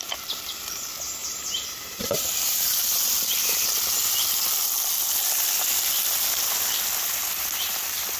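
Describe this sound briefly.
Food sizzling in a lidded frying pan.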